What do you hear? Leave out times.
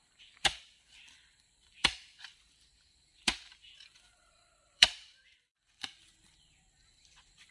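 Hoe blade chopping into red earth.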